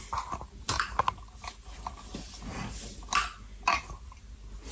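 Handling noise: scattered light clicks and knocks as the phone camera is moved and set in place. There is a quick cluster of taps about half a second in and two sharper clicks near the middle and about three and a half seconds in.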